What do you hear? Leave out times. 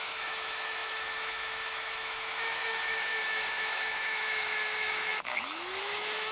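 Power tool with a wire cup brush spinning up and running with a steady high whine as it scours rust off a steel knife blade.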